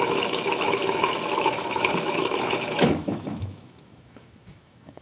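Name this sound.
running water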